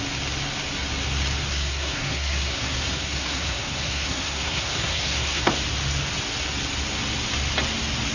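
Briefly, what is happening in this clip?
Sauce bubbling and sizzling in a wok over a gas wok burner, with a long metal ladle stirring, scraping and knocking against the wok now and then.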